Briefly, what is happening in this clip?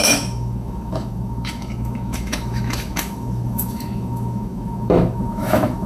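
Metal spoon clinking against a small glass bowl while a sauce is measured and stirred.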